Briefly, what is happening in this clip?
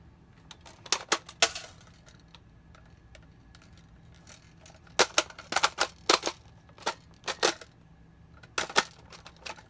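Hard plastic clicks and clacks of Nerf blasters being reloaded, including a Nerf Stryfe: magazines pulled out and pushed home and mechanisms worked, in quick clusters of sharp clicks separated by quiet pauses.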